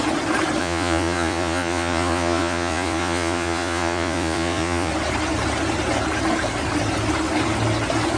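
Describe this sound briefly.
Steady rush of flowing stream water, with a constant low hum beneath it.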